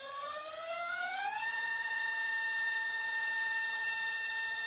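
MultiStar V-Spec 2205 2350 kV brushless racing-drone motor on a 4-cell battery, spinning a 4x4.5 bullnose prop on a thrust stand: its whine climbs in pitch for about two seconds as the throttle comes up, holds steady at high throttle, then starts to fall near the end as the throttle is cut.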